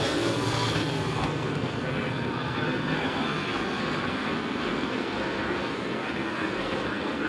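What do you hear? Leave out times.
A field of Sportsman stock cars racing, their engines running hard.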